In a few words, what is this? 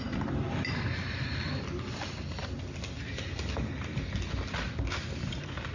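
dishes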